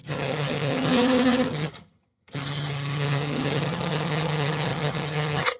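Cordless brushless drill, a Milwaukee FUEL, running in two steady runs, with a short pause between them, while drilling a hole through the sheet-metal panel of an air-conditioner A-coil.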